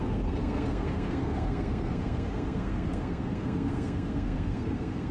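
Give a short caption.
SEPTA M4 subway car running and slowing as the train pulls into a station. The rumble eases gradually, with a faint whine falling in pitch.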